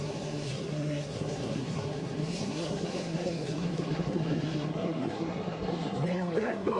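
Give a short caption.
Engines of 2.5-litre class racing hydroplanes running hard on the race course, a loud, steady, many-toned drone.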